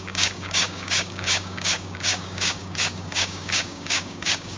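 Hand trigger spray bottle pumped rapidly, about four short hissing spritzes a second, spraying melted cocoa butter for a velvet (velour) coating. A steady low hum runs underneath.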